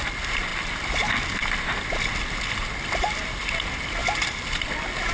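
Dragon boat crew paddling: faint splashing of paddle strokes and water rushing along the hull, with a sharp click a little under one and a half seconds in.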